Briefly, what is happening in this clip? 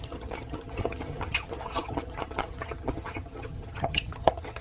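Close-miked eating sounds: a person biting into and chewing pieces of braised meat held in the fingers, with many short clicks and smacks of the mouth.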